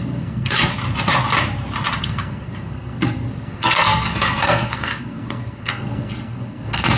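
A steel spoon scraping and knocking against a stainless steel mixer-grinder jar as soaked urad dal is scooped in, in a handful of short scrapes and clinks, the loudest a little past three and a half seconds in. A low steady hum runs underneath.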